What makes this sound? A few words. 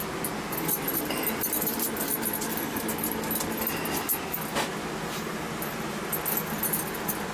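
dog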